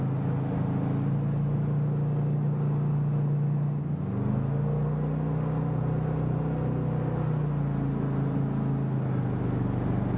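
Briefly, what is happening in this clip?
A motorboat's engine running under way on a fast river, with water rushing past.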